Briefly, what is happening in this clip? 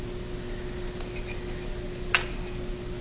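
Pencil drawing lines on a wooden dragster body: faint scratchy strokes in short runs.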